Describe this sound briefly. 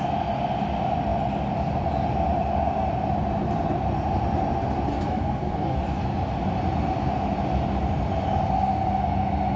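Warsaw Metro train running steadily, heard from inside the passenger car: a constant rumble with a steady low hum and a ringing tone above it.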